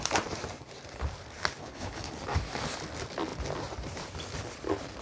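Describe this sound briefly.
Latex balloons squeaking and rubbing against each other as a 260 twisting balloon is twisted and wrapped into a cluster of round balloon bubbles: irregular short squeaks and creaks.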